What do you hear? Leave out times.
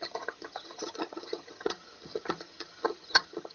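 Irregular clicks, taps and light scraping of a steel bracket and its bolts being worked against a truck bed under a rubber bed mat, as the bolts are fitted down into holes in the bed.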